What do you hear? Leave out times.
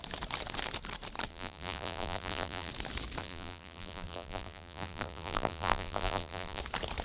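A bundle of glittery tinsel stems rustled and squeezed close to the microphones, giving dense crinkly rustling with fine crackles.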